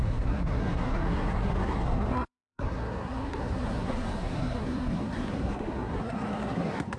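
Steady wash of city road traffic noise, cut by a brief dropout a little under two and a half seconds in. A few sharp clacks come near the end.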